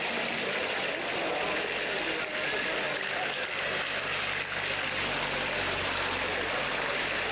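Heavy rain pouring down and splashing on wet tarmac and puddles, a steady hiss that fades in at the start.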